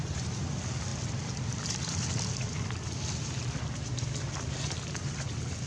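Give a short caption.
A steady low rumble, with scattered faint clicks and rustles over it.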